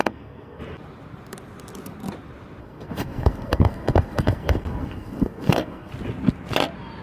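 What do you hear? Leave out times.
A series of sharp clicks and knocks from a parked Honda CBR400R sport bike's plastic fairing, footpeg and ignition key being handled close to the mic.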